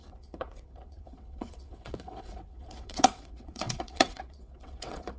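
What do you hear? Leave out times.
Fingernails tapping and fingers rubbing on a cellophane-wrapped cardboard toy box, with crinkling plastic wrap: an irregular run of light clicks and rustles, with a few sharper snaps.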